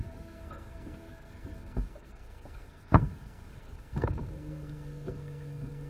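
A single sharp knock about halfway through, like something striking the boat, then a steady low hum with overtones that starts about two-thirds of the way in and keeps going.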